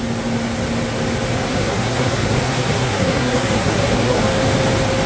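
HP Jet Fusion 4200 Multi Jet Fusion 3D printer running mid-print: a steady mechanical whir of fans and the moving print-head and lamp carriages, with a thin steady hum.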